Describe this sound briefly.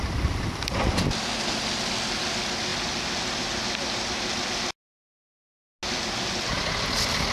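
Diesel engine of a Volvo FL10 heavy rescue truck running as it drives past along the road.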